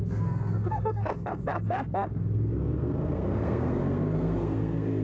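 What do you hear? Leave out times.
Yamaha FZ-07's parallel-twin engine, fitted with a Leo Vince full exhaust, running loud under throttle inside a parking garage.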